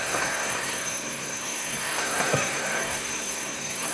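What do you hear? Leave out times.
Cordless stick vacuum cleaner running, its motor a steady high whine with a rush of air.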